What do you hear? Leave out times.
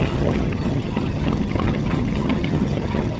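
Diamondback Atroz 3 mountain bike riding along a dirt singletrack: knobby tyres rolling on packed dirt and the bike rattling over the trail.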